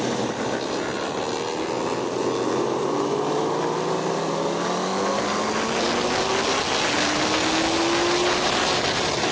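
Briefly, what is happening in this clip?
A motorcycle engine at racing speed, heard from the bike itself, under a heavy rush of wind.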